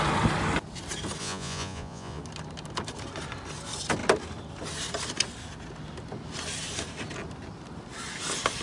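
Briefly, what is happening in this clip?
Sharp plastic clicks and light knocks, scattered irregularly, as hands pry at the chrome bezel's clips on a Toyota Tacoma grille.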